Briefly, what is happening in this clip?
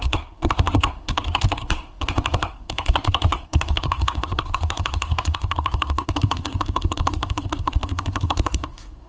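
Typing sound test on a MelGeek Z70 Ultra 65% low-profile aluminium mechanical keyboard with lubed TTC Blueish White tactile switches and EPBT keycaps.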